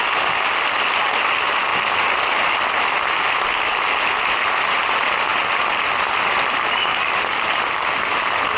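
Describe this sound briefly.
Arena crowd applauding steadily after a point, with scattered calls through it.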